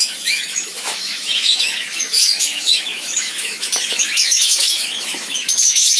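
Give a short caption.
A flock of caged cockatiels and other pet parrots chattering and chirping together in a dense, high-pitched, continuous chorus.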